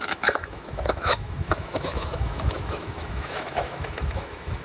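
Handling noise: an irregular run of scrapes, rustles and light knocks as objects are moved about by hand.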